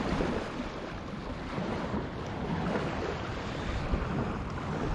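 Shallow river water splashing and sloshing as someone wades in at the bank, with wind noise on the microphone.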